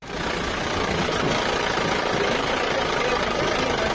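Jeep engine running steadily as the jeep drives along a dirt track, cutting in just after a moment of silence.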